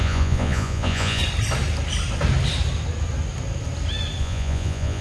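Outdoor ambience: a steady low rumble with short high bird chirps, the clearest about four seconds in. Faint soft clicks come from a macaque biting and eating ripe fruit.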